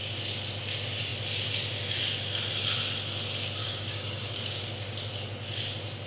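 Steady hiss with a low hum beneath it, a little louder around the middle, and no distinct event.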